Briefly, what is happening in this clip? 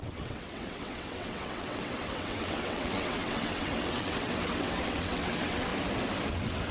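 Waterfall.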